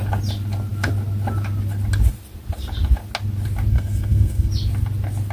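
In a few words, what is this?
ratchet wrench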